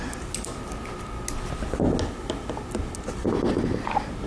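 Light clicks and small metal taps of a hand tool working the water pump cover screws out of a Mercury 2.5 hp outboard's lower unit. A sharper click comes about two seconds in, and a quick run of clicks follows near the end.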